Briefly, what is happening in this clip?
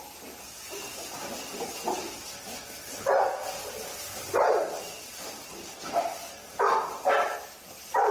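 Dogs barking in short, scattered barks, about ten in all, some in quick pairs.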